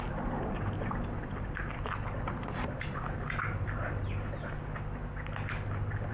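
Close-miked eating sounds of spaghetti and raw kenikir leaves: irregular wet chewing clicks and smacks, over a low steady hum.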